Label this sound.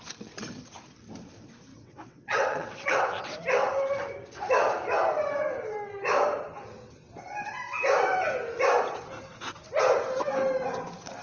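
dog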